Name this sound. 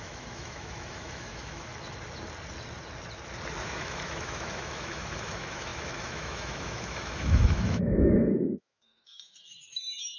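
simmering sauce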